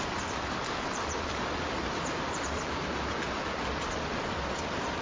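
Steady rush of a swollen, muddy river flowing fast, with a few faint high chirps over it.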